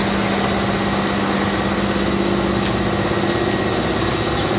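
Steady mechanical hum of a running motor or engine: a constant drone that holds level, with no starts, stops or changes in pitch.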